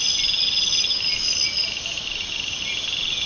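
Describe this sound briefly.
Night chorus of crickets and other insects.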